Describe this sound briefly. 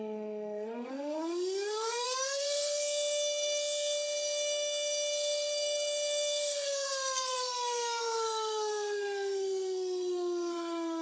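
H.O.R. Siro-Drone fire siren with a 10-port rotor, wailing on the attack signal.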